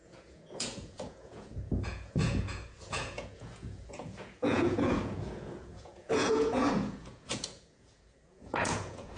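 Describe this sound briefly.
Metal motorcycle engine parts clinking and knocking as the gears, shafts and bearings of a Mondial Drift 250 crankcase are handled and fitted by hand. The sound is irregular clicks and short clatters, with quiet gaps between them.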